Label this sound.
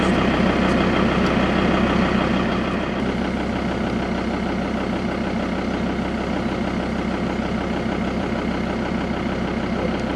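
vehicle engine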